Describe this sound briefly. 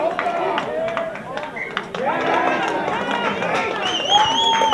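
Men's voices shouting and calling out across an open sports field.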